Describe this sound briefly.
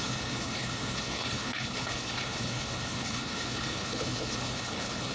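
Steady hum and air noise of an electric pedestal fan running.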